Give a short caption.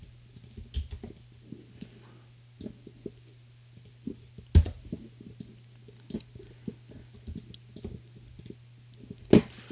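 Computer keyboard typing and mouse clicks: scattered light taps.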